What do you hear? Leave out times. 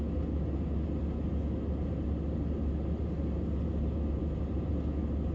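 Jet airliner cabin noise in flight: a loud, steady low rumble of engines and rushing air, with a faint steady whine above it.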